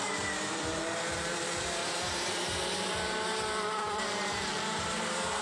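Two-stroke engines of several racing karts at once, their high-pitched notes overlapping and rising and falling as the karts go through the corners.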